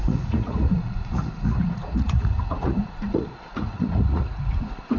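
Irregular small knocks, taps and rustling from handling on a fishing boat as a crappie is held on the line, with a sharp click about two seconds in.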